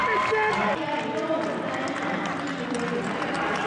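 Loud, excited voices in a large arena, cut off abruptly about a second in, followed by quieter, indistinct voices and room ambience.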